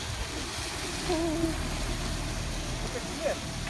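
Jeep Wrangler Unlimited Rubicon's engine running low and steady as it crawls slowly over uneven ground, with faint voices in the background.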